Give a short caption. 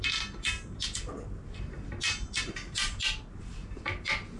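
Black plastic slot-cover strip being pressed by hand into the slot of an aluminium extrusion profile, clipping in with a string of irregular sharp clicks.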